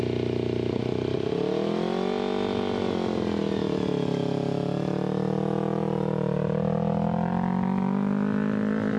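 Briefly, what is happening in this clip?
Off-road buggy's engine running under load as it is driven across a field, its pitch climbing and falling again and again as it accelerates and eases off.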